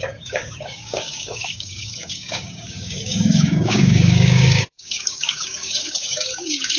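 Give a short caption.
Water running from a wall tap onto a cloth being rinsed and squeezed by hand, splashing and dripping onto concrete.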